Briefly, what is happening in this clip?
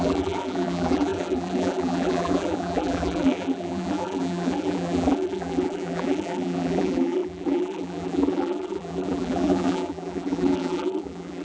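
Dodge Ram pickup truck's engine revved repeatedly.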